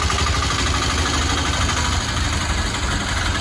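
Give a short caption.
Auto-rickshaw engine running steadily at idle with a low hum. After a sudden drop in level, the three-wheeler drives up.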